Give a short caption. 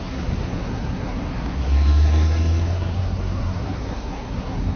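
Steady city street traffic noise.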